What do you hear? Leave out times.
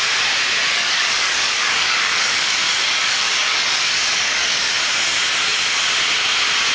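Royal Hudson steam locomotive blowing steam from its open cylinder cocks as it starts away.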